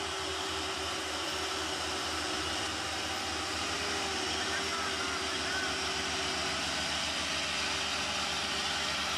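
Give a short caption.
Heavy diesel trucks running in slow traffic, a steady low engine drone.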